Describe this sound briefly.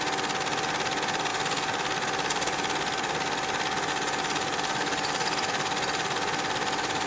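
Cine film projector running steadily: a continuous mechanical whirr with a constant hum and film hiss, unchanged throughout.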